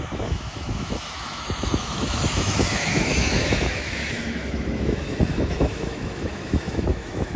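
A transit bus passes, its tyre and engine noise swelling and fading in the middle, while wind buffets the microphone throughout.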